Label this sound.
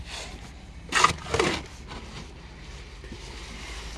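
scraping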